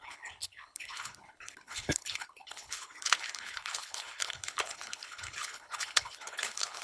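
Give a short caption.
A knife scraping soft, wet bait paste out of a plastic bag into a plastic bowl, with the bag crinkling: irregular wet squishes, scrapes and small clicks.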